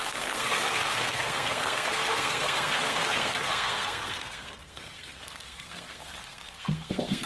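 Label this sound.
pouring water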